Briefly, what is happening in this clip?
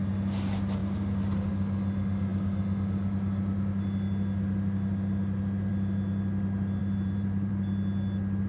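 Diesel engine of a Volvo L60G wheel loader running steadily as it drives past and away.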